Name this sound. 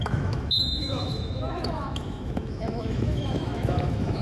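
whistle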